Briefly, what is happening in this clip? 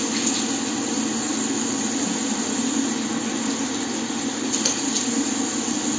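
Tap water running into a bathroom washbasin.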